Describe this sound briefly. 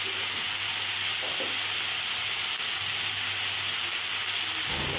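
Mixed vegetables sizzling steadily as they fry in hot oil in a kadai, with a metal spatula now and then clicking and scraping against the pan as they are stirred.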